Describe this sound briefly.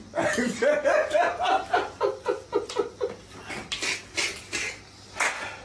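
Spoons clinking and scraping against plates of rice as people eat, in quick irregular clicks.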